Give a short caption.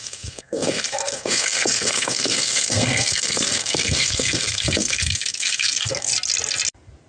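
Curry leaves sizzling and spitting in hot oil in a metal kadai, with a wooden spatula stirring and scraping the pan.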